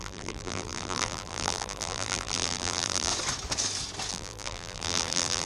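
Plastic packaging, cellophane bags and clear plastic pieces crackling and crunching continuously as a gloved hand rummages through them in a bin.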